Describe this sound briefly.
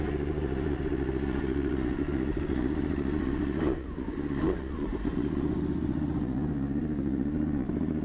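Ducati 1199 Panigale's Superquadro V-twin idling steadily through a Vandemon titanium undertail exhaust.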